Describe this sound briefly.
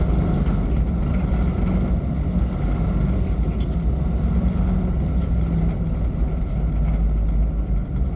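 Race truck's engine running steadily at speed, picked up loud by a camera on its hood, its pitch wavering a little through the corners.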